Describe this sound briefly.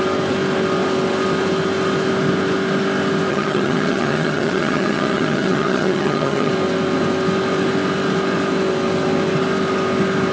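Boat engine running steadily at an even, unchanging pitch while under way.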